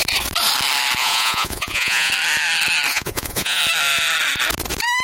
Speech > Solo speech
Girl Screaming & Screeching
clicking, screaming, screeching